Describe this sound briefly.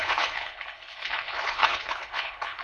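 Brown sugar poured from a glass into a cooking pot.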